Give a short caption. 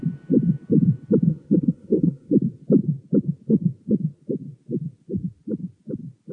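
Fetal heartbeat heard through an ultrasound Doppler monitor.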